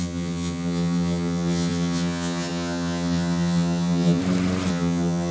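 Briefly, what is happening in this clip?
Gas walk-behind lawn mower engine running steadily on a homemade remote-controlled robot mower, getting louder as it comes closer.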